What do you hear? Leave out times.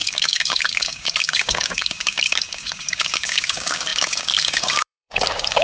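Boiled eggs frying in hot oil in a kadhai: a steady sizzle with dense crackling and spitting pops.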